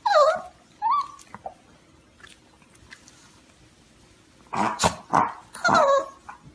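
A dog's short whining yelps: two pitched calls near the start, one falling and one rising, then a cluster of louder ones about five to six seconds in.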